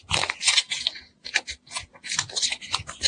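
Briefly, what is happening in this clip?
Hands working modelling dough and a plastic mould up close: bursts of crackly rubbing and squishing, with runs of rapid clicks, as the dough is pulled apart and pressed into the mould.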